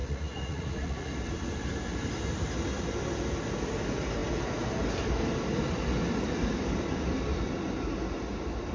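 Kotoden 1200 series electric train pulling out along a station platform, the running noise of its wheels on the rails and its motors growing louder as it passes, then easing off near the end as the last car draws away.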